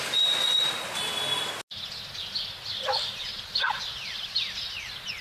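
Background ambience that changes abruptly about one and a half seconds in: a steady noisy bed with two brief high tones, then a quieter outdoor bed with birds calling, many short falling chirps and a few louder calls.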